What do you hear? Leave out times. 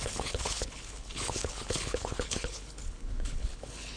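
White rubber gloves rubbing and clicking as gloved hands work close to a microphone.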